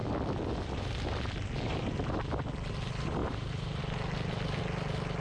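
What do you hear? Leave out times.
Motorcycle engine running steadily while riding on a wet road in the rain, a low constant hum under a continuous hiss of rain and tyre spray.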